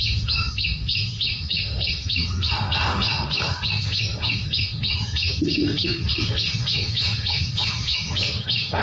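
A bird's high chirp repeated evenly and without pause, about four times a second, over a low steady background hum.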